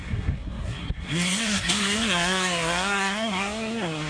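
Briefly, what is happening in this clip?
2019 KTM 125SX single-cylinder two-stroke motocross engine revving hard as the bike is ridden, its pitch rising and falling quickly with the throttle.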